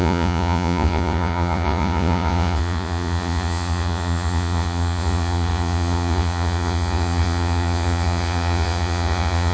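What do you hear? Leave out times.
Shantui DH17C2 crawler bulldozer's diesel engine running under load, with its steel tracks clattering as it pushes soil and weeds. Part way through the sound changes abruptly to a steadier, lower drone.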